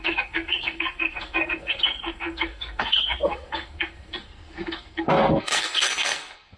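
Cordless impact wrench hammering in quick, uneven stuttering bursts as it runs down a nut on a bale handler's tine collet. About four and a half seconds in there is one loud knock, then a second of rustling.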